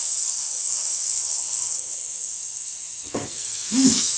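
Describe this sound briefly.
Hamburger buns frying in melted butter in a skillet, with a steady sizzle and a few knocks.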